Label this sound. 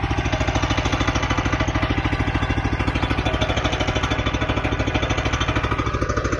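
power trowel engine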